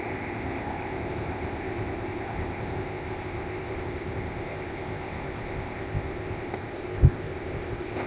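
Steady whirring hum of an electric fan running. A single dull thump sounds about three-quarters of the way through.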